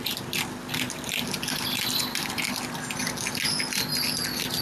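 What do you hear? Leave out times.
Red fox eating meat.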